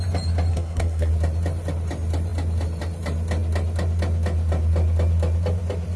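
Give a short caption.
Excavator diesel engines running steadily under load, with a hydraulic rock breaker hammering at rock in rapid, evenly repeated strikes.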